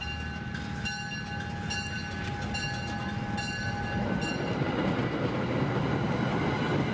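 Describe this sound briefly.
MBTA diesel commuter train pulling out past the platform.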